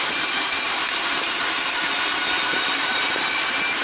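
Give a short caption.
Delta 3D printer running while it prints, its print head moving continuously.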